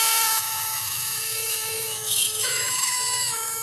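High-speed surgical drill running through a robotic guide tube, boring a pilot hole into a thoracic pedicle. It gives a steady whine whose pitch shifts slightly about halfway through.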